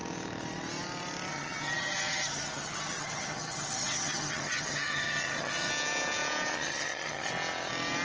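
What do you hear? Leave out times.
Small two-stroke racing engines of GoPed stand-up scooters, several at once, revving up and down through the corners; a high, buzzing pitch that falls and rises again as they brake and accelerate.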